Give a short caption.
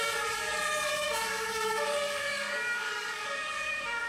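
Emergency vehicle siren sounding a two-tone hi-lo wail over a low traffic rumble.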